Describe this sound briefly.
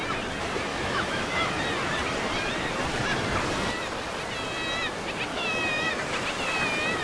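Sea surf breaking and washing steadily onto a beach. Gulls call over it several times.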